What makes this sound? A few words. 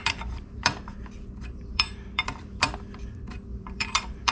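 wrench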